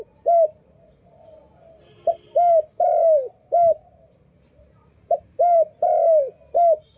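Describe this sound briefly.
A spotted dove coos loudly at close range, repeating its phrases in runs of several notes with short pauses between them.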